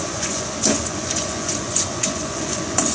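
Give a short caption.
Shredded vegetables being mixed with kakiage batter in a stainless steel bowl.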